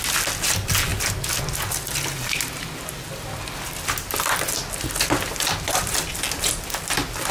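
Glittery slime with beads mixed in being folded and pressed by hand, giving irregular wet clicks and pops as air pockets squeeze out. A single sharp click marks the start.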